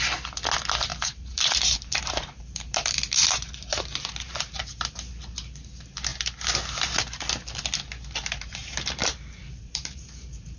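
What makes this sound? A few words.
foil wrapper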